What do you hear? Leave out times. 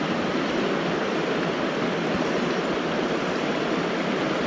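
Shallow creek water running steadily over rocks.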